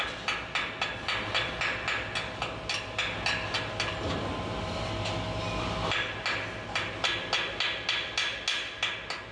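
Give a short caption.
Chipping hammer knocking slag off an overhead stick weld on a galvanized steel beam.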